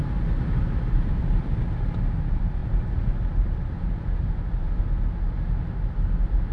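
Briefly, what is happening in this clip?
Wind rushing through the open windows of a Jeep Wrangler on the move, over a steady low rumble of road and engine noise heard from inside the cabin.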